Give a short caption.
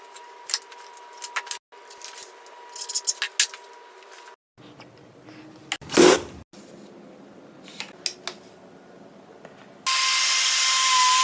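Light handling sounds of glue bottles, pencil and wood pieces on a workbench: scattered small clicks and taps.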